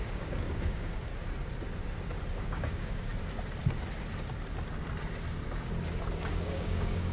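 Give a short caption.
Four-wheel-drive vehicle driving slowly on a wet, muddy track, its engine running steadily under load.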